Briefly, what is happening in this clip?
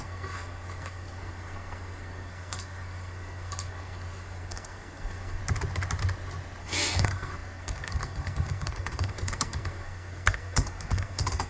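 Computer keyboard typing in two bursts of quick key clicks.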